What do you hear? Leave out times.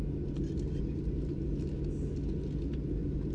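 Boeing 737-800's CFM56-7B jet engines heard from inside the cabin during engine start: a steady low rumble.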